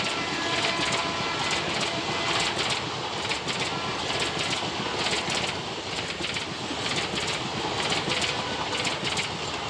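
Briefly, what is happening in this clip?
Train horn of the Kerala Superfast Express's locomotive: a short blast.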